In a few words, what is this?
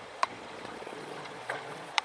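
boat on water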